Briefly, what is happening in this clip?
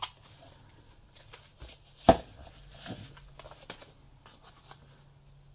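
Scissors snipping through a paper envelope in short cuts.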